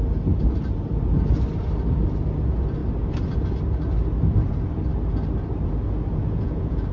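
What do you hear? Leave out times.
Steady highway driving noise heard from inside a car's cabin: the rumble of tyres on the road and the car moving at speed, heaviest at the low end, with a few faint clicks.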